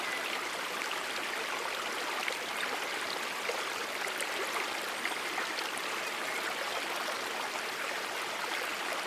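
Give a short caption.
Running water in a stream, a steady, even rush with no breaks.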